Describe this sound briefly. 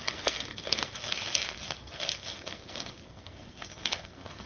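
Brown packing paper crinkling and tearing as it is unwrapped by hand, in irregular bursts.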